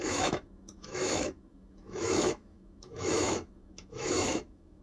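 Cut ends of bolts being smoothed down by hand, so that they are not jagged after being cut off with a Dremel: five even abrasive strokes, about one a second.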